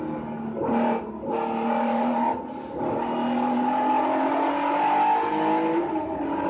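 Race car engine heard from inside the cockpit, pulling hard under load with its pitch climbing. About one and a half seconds in there is a brief dip and the pitch drops, as at an upshift. A second short dip comes near three seconds before the engine climbs again.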